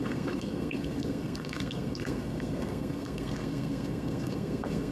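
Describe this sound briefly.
Wooden spoon stirring chopped shrimp and vegetables in citrus broth in a plastic container: faint wet squishing with scattered small clicks, over a low steady hum.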